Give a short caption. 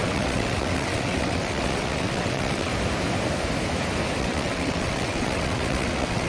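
Reservoir overflow water rushing hard in a steady, loud rush; the flow is high and strong enough to be dangerous after the water rose sharply in two days.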